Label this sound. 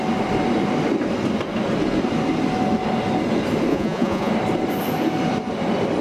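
train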